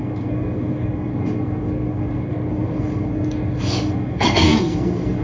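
A steady low hum of room noise. About four seconds in there is a short breathy vocal sound from a person, and a sharp click comes just before the end.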